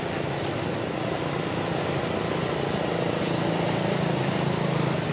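Steady low hum of a running motor vehicle engine over a constant noisy background, swelling a little in the middle.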